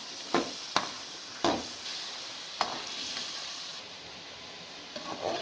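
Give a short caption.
Chicken pieces sizzling steadily as they fry in hot oil in an aluminium karahi.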